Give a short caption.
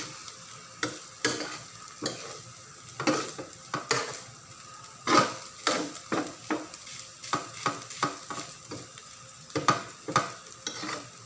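A metal utensil scrapes and clinks against a stainless steel wok as rice is stir-fried, over a steady sizzle.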